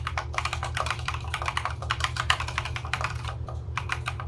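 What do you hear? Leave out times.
Fast continuous typing on a custom mechanical keyboard with stock Konpeitou switches, an FR4 plate and PBT keycaps: a dense stream of keystroke clacks with a few short pauses. A steady low hum runs underneath.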